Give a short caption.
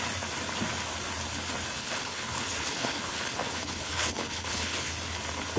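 Breadcrumbs and milk cooking in ghee in a frying pan, a faint steady sizzle, with a few soft scrapes of a spatula stirring the mixture.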